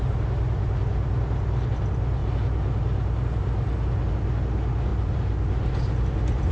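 Steady road and engine rumble inside a vehicle's cab cruising at highway speed.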